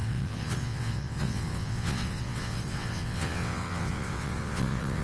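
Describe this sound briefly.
Steady roar of a gas welding torch flame heating a cast aluminum rack-and-pinion housing for welding, over a steady low hum with scattered light clicks.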